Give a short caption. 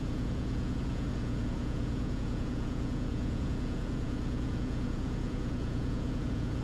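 Komatsu D85E bulldozer's six-cylinder diesel engine running cold, now firing on all six cylinders after an injector rebuild.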